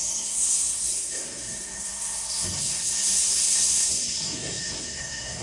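Hydraulic dock leveler's electric pump unit running with a steady whine and hiss as it raises the deck and swings out the lip. The hiss falls away about three and a half seconds in, and the pump stops near the end with a sharp knock.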